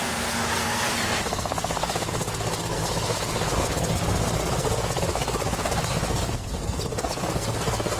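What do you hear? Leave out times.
Mi-8 helicopter's twin turboshaft engines and rotor running close by, loud and steady.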